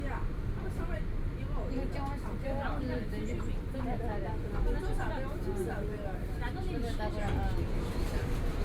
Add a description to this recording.
From East Nanjing Road to Tongji University station, The sound of the crowd, Train broadcast messages, Binaural recording, Zoom H6+ Soundman OKM II